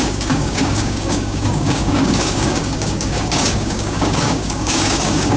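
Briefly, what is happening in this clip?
Fishing boat's engine running with a steady drone under wind and sea spray, broken by frequent irregular knocks and slaps as tuna are jerked aboard on poles and hit the deck.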